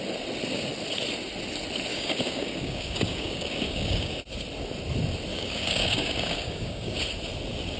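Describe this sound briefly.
Cross-country skis swishing along groomed classic tracks with the knock of pole plants, heard from a camera carried by the skier.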